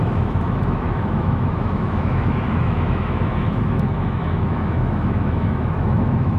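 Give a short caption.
Steady road noise of a car cruising at motorway speed, heard from inside the cabin: tyre roar with a low, even engine drone.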